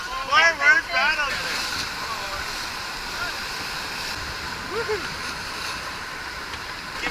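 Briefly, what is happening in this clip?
Steady rushing of river rapids around a whitewater raft.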